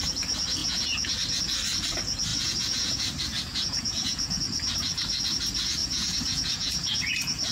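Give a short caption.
Insects chirring in a steady, high-pitched pulsing trill that breaks off briefly a few times, with a couple of short rising chirps over it.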